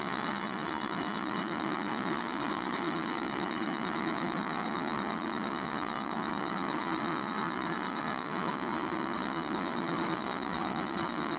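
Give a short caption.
Steady mechanical hum of a running engine or machine.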